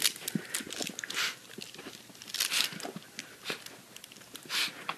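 A dachshund biting and tugging on a fabric chew toy: scattered crunching bites and rustling of the cloth, with a few louder rustles about one and a half seconds in, near three seconds and near five seconds.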